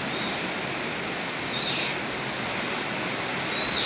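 Heavy rain pouring down in a strong windstorm, a steady dense hiss. A few short high chirps sound over it, about two seconds apart.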